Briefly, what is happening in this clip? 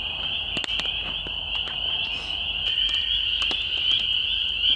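Chorus of many spring peepers: a dense, steady, high-pitched peeping that never lets up. Over it come scattered sharp pops and crackles of a wood campfire.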